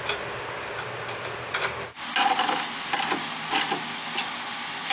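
Socket ratchet tightening a lock nut on a bolt, its pawl clicking in short irregular runs from about two seconds in. A low steady hum comes before the clicking.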